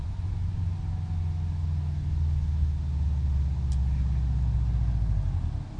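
2013 Subaru WRX's turbocharged flat-four running through a CNT cat-back exhaust as the car drives up at steady revs: a low rumble that grows louder as it approaches, then falls away about six seconds in as it passes.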